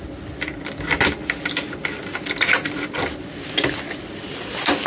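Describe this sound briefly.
Keys jangling and a key being worked into and turned in a metal front-door lock, giving a run of sharp clicks and rattles.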